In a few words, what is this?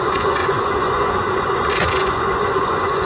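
ambient drone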